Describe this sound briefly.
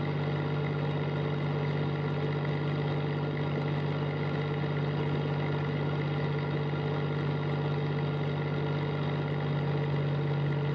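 Fishing boat's engine running steadily under way, a loud, even drone with the rush of water along the hull.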